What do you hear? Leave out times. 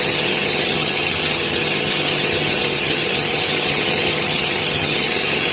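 Pressure washer spraying water onto a car body: a loud, steady hiss of the jet over the even hum of the washer's pump motor.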